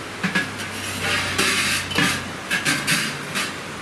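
Steel flue pipe sections of a wood-burning firebox stove clinking and scraping against each other and the stove as they are pulled out of the firebox and stacked, in a run of separate metallic clatters.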